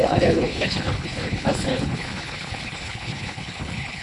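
Indistinct, muffled voices in conversation during the first couple of seconds, too faint to make out, over a low rumble of handling noise.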